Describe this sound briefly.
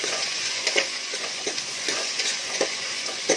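Chopped onions and curry leaves sizzling in hot oil in a steel pot, stirred with a metal spoon that clicks and scrapes against the pot.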